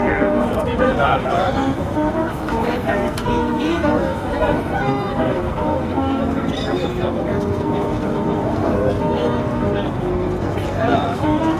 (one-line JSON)
{"title": "lisboa Portugal Praça do Comercio - Marco Alexandre by the river tejo, praça do comercio", "date": "2014-01-10 12:00:00", "description": "sitting by the river tejo listening to the seagulls the river, a acoustic guitar player. people gather in the area to relax an catch some sun while gazing at the land scape.", "latitude": "38.71", "longitude": "-9.14", "altitude": "1", "timezone": "Europe/Lisbon"}